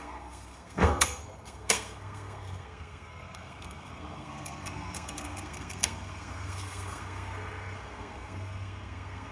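A heavy clunk about half a second in and a sharp click a second later at a hydraulic elevator's closed single-slide hall door. Then a steady low hum with a few light clicks as the hall call button is pressed.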